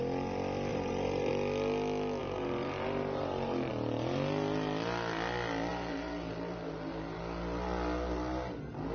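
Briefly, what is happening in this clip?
Motorcycle-engined mini modified pulling tractor running hard at high revs as it drags the sled down the track.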